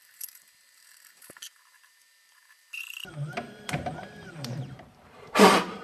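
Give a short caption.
The CNC 3018 engraver's stepper motors whine in rising and falling pitches.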